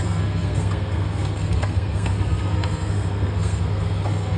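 A wooden spatula stirring crushed cashews and almonds roasting in ghee in a non-stick kadhai, with a few light scrapes against the pan. Under it runs a steady low hum.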